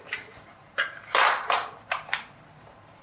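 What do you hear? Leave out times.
Screwdriver turning screws out of the underside of a plastic toy RC car, in spells of clicking and scraping with a few louder knocks as the plastic body is handled.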